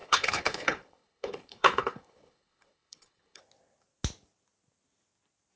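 Nail art brushes and small tools handled on a work desk: two short bursts of rattling and clinking, then a few light clicks and one sharp tap about four seconds in.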